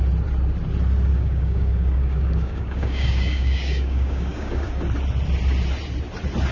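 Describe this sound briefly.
Sportfishing boat's engines running with a steady low hum, water rushing along the hull and wind buffeting the microphone.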